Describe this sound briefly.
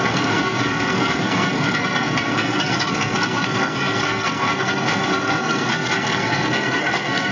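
Motorized rail cart (draisine) rolling along the track, its small engine running at a steady speed with a continuous even hum of several held tones.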